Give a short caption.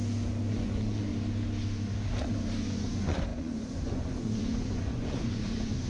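Bass boat running fast across choppy water: the Mercury outboard's steady drone under a rush of wind and water, with the hull slapping on waves several times and wind buffeting the microphone.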